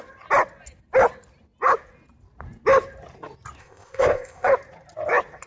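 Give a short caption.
A dog barking excitedly during tug-of-war play: about ten short, sharp barks at an uneven pace.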